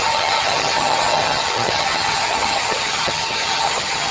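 Large-format laser marking machine homing its axes: a steady machine whir with a thin steady whine from the axis motors driving the marking head to its home position, the whine stopping about four seconds in.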